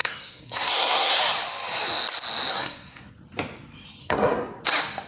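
Stanley brushless 18 V cordless hammer drill run for about two seconds from about a second in, rising in pitch as it spins up, with a countersink bit in the chuck. A few sharp clicks follow near the end.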